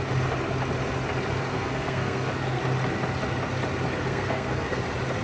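Caterpillar D9T crawler bulldozer's diesel engine running steadily as the machine pushes earth, with a deep, even hum.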